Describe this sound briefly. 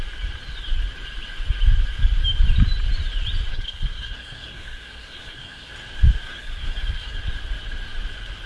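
Birds chirping now and then over a steady high-pitched hum.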